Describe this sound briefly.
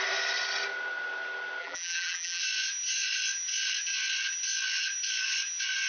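Hollowing tool with a round cutter scraping out the inside of a spinning cedar blank on a wood lathe, in short repeated bursts of cutting.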